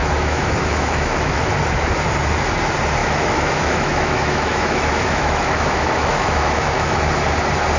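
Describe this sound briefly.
Diesel railcars of the KiHa 40 series idling at the platform: a steady engine rumble with a low, uneven throb underneath.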